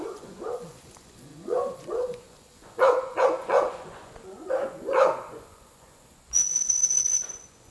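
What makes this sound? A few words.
dog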